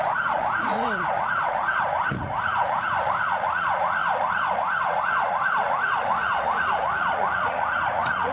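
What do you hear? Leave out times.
A siren warbling fast and steadily.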